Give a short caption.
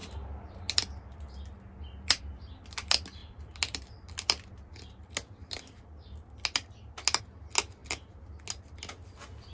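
Pressure flaking of a Flint Ridge flint point.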